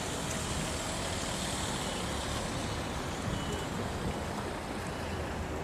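Steady outdoor background noise: a constant rushing hiss over an uneven low rumble.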